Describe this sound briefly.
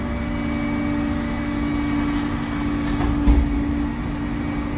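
Refuse truck engine running at raised speed with a steady hum.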